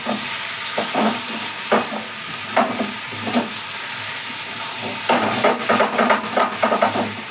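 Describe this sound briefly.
Steel spatula scraping and clinking against a large metal kadai as food is stirred.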